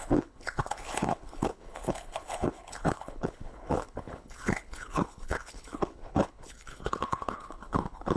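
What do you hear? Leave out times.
Close-miked biting and chewing of sugar-coated, mermaid-tail-shaped candies: an irregular run of sharp crunches throughout.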